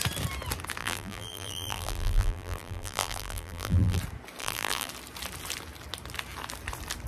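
Plastic packaging crinkling and rustling as hands unwrap and pull at it to get at phone cases, with a couple of dull handling bumps about one and a half and three and a half seconds in.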